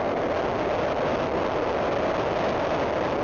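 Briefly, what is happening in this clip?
A 2009 Honda Civic Si driven hard on a wet track, heard from inside the car: the engine running under tyre and wind noise.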